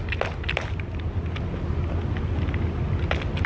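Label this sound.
clicks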